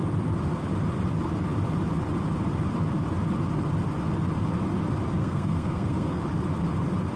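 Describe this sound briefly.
Steady low road and engine rumble inside a moving car's cabin.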